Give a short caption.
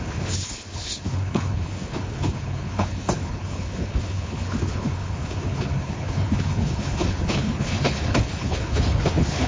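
A passenger train's coach wheels running over the rails, heard from a window of the moving coach.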